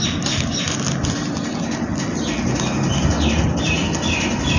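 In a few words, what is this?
fabric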